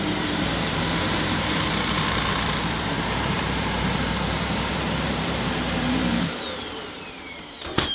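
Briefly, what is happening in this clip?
Dyson Ball Animal Multifloor upright vacuum cleaner running on deep plush carpet on its low-pile setting, a steady high motor whine over a low brush-roll hum, with a slight strain on the brush roll motor but no cutting out.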